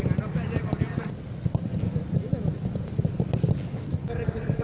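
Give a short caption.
Footballs being kicked and passed repeatedly in a training drill: a run of sharp, irregular thuds of boot on ball. Players' voices call out at intervals.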